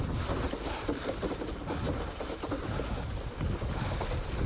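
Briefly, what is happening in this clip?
Rental city bicycle rattling and clattering over a bumpy grass-and-dirt track, its wire front basket and frame shaking with every bump.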